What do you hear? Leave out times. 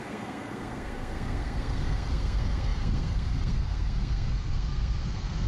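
Subaru Forester SG driving off along a backroad: its flat-four engine and tyre noise.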